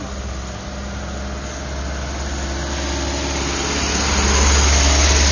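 A light diesel truck loaded with sugarcane drives by on a hill road, its engine and tyre noise growing steadily louder to a peak about four and a half seconds in as it passes close, then easing off.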